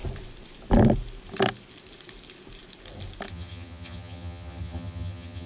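Underwater handling noise from a speargun with a speared sea bream on the shaft: two brief knocks about a second in and half a second later, then faint water noise with small clicks.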